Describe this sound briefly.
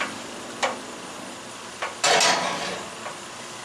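Aluminum gazebo roof-frame parts clanking and knocking against each other as they are fitted by hand, in a series of irregular metallic knocks.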